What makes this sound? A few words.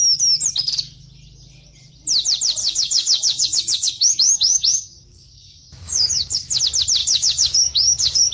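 white-eye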